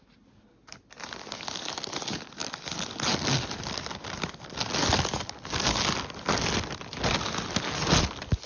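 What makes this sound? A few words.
plastic bag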